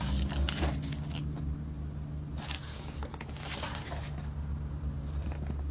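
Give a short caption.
Scrapes and rustles of items and packaging being handled, coming in short irregular bursts over a steady low hum.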